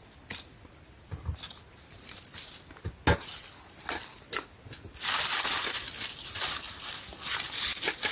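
Tomato plant leaves and stems rustling as ripe tomatoes are picked by hand, with scattered sharp clicks. The rustling thickens and gets louder about halfway through.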